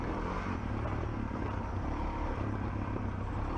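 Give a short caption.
Dirt bike engine running steadily under way on a trail, heard loud and close from the riding bike.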